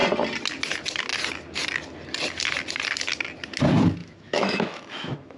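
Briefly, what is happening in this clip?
Aerosol spray can hissing in a run of short, choppy bursts.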